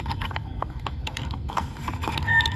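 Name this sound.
rooster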